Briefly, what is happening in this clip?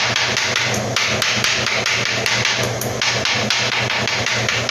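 Kitchen knife chopping greens finely on a cutting board.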